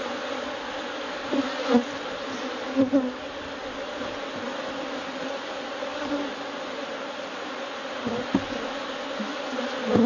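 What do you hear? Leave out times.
Honeybees buzzing around open hives, a steady hum with a few brief louder buzzes now and then.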